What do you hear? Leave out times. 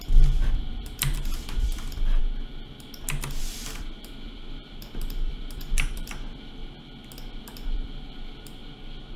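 Irregular clicking of a computer mouse and keyboard, light clicks broken by a few sharper ones.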